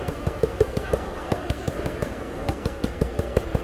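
A rapid run of light clicks or taps, about five a second and slightly uneven, over a low steady background hum.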